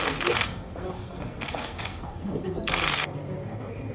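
Camera shutters firing in two rapid bursts, one right at the start, overlapping a spoken word and a laugh, and a shorter one about three seconds in.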